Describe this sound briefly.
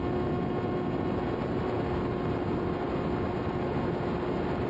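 Electric motor and propeller of an FPV model aircraft heard from its onboard camera.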